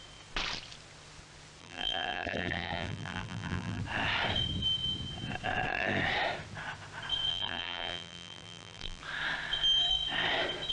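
A person's heavy, labored breathing, about five long breaths, with a sharp click about half a second in and a faint thin high tone sounding on and off between the breaths.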